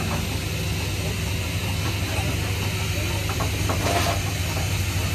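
Standing LMS Black Five 4-6-0 steam locomotive hissing steam steadily over a low hum, with a sharp knock right at the start.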